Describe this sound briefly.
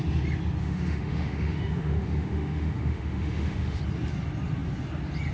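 Low, steady rumble of a passenger train at the station.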